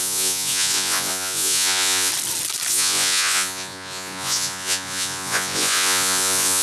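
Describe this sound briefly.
Hands crushing and crumbling lumps of sand-cement mix in a bucket: gritty crunching and crumbs pattering back in, in uneven bursts with scattered sharp clicks.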